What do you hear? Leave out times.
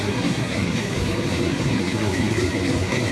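Steady rumble of rail bikes' steel wheels rolling along a railway track.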